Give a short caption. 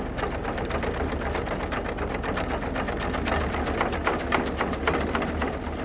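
Double-action sickle bar of a Ventrac boom mower clattering rapidly as its reciprocating knives cut through a hedge's leafy branches. The tractor's engine runs steadily underneath.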